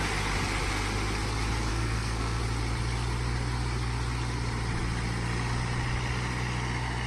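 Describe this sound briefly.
The diesel engine of a 45 hp four-wheel-drive Kubota tractor running steadily under load, as the tractor works a rear implement through a flooded, muddy paddy field.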